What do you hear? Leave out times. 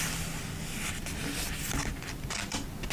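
Pages of a collage-style paper journal being turned and handled: paper rustling with irregular crisp snaps and flaps.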